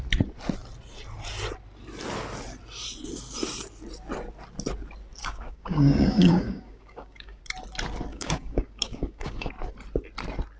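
Close-miked eating sounds: chewing, lip smacking and wet mouth clicks as rice and pork are eaten by hand, with a short low voiced grunt about six seconds in.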